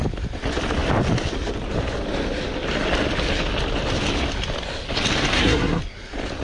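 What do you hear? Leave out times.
Wind buffeting the microphone at riding speed over the rattle and frequent knocks of a mountain bike running over rough trail.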